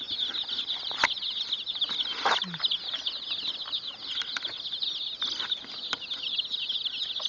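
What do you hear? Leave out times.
A crowd of baby chicks peeping nonstop, many high chirps overlapping into a constant chatter.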